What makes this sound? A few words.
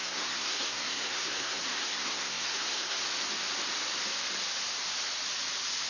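model train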